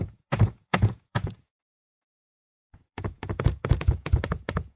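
Footsteps on concrete stairs: four slow, evenly spaced steps, then after a pause of about a second and a half a quick run of hurried steps.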